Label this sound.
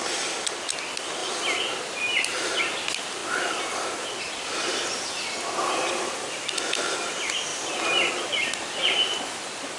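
hand tool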